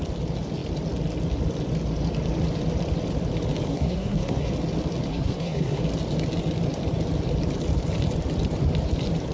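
Chicken thighs and peppers sizzling on a hot Blackstone flat-top griddle, a steady frying hiss with scattered small crackles over a constant low rumble.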